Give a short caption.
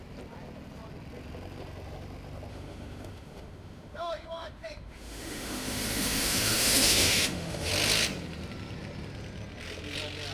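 ATV (quad bike) engine running at a low idle.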